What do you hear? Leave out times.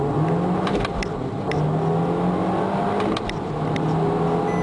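Audi S3's 265 hp 2.0-litre turbocharged four-cylinder under full-throttle acceleration, heard from inside the cabin.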